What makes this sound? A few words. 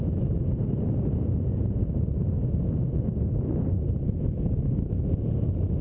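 wind noise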